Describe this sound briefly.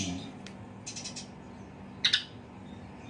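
Long-tailed shrike singing a fast, loud, harsh chatter that mimics the squabbling calls of tree sparrows.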